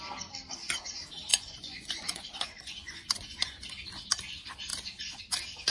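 Metal spoon stirring a coarse ground mixture in a bowl, clicking and scraping against the bowl irregularly, a few times a second. A louder, deeper thump comes near the end.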